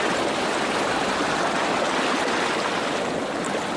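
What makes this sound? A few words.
ocean waves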